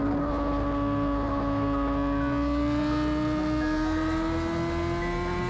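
BMW S1000RR's inline-four engine running hard at high revs at highway speed, its pitch slowly and steadily rising as the bike accelerates. Wind buffets the microphone underneath.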